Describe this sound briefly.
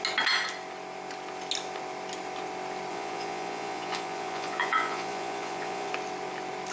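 Metal fork clinking and scraping against a ceramic bowl.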